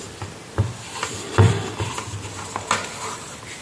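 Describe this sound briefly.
Scattered small clicks and taps of handling.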